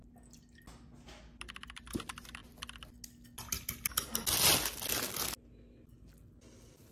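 Kitchen clicks and taps as eggs are cracked into a ceramic bowl, then egg batter whisked fast in the bowl, the loudest part, for a second or two before it cuts off suddenly.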